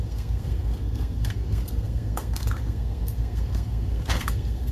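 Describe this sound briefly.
Small screwdriver working screws out of the sheet-metal housing of a projector lamp module, with scattered metal clicks and clinks.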